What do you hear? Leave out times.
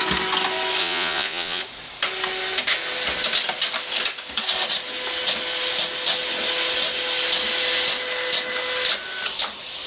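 Inkjet fax printer printing: its motors whir in a steady run of tones.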